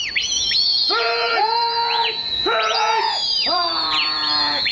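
Several voices calling out in long, held, high-pitched hoots and shouts that overlap and repeat about once a second, with a steady shrill whistle-like tone and warbling high notes above them.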